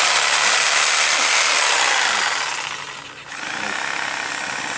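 Corded electric chainsaw running as it cuts through pine branches, then winding down and stopping about three seconds in.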